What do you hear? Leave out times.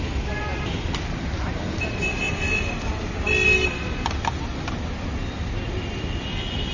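Steady roadside traffic rumble.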